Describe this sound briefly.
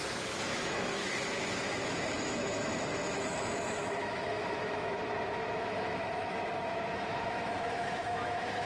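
Shinkansen train moving along the platform: a steady rush of wheels and air under a constant electric whine.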